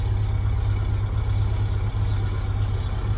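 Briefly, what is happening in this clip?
An engine idling steadily, a loud, even low hum.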